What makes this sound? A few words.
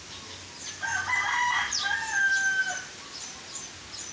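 rooster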